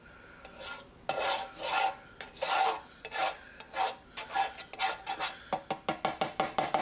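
Plastic spatula scraping and rubbing across the nonstick plate of an electric griddle, spreading oil in repeated strokes that turn into quick short back-and-forth strokes over the last second and a half.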